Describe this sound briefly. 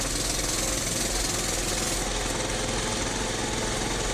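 Small single-cylinder engine of a Coleman CT200U mini bike running steadily as it rides across a rough, wet hay field, the engine note unsteady under a rush of noise.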